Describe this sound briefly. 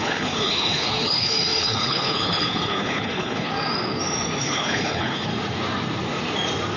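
Indian Railways passenger coaches rolling past on the rails, a steady loud run of wheel-and-rail noise with a thin wheel squeal.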